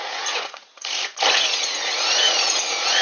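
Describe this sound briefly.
Scattered metal clicks and knocks as a drill bit is swapped by hand in a drill chuck.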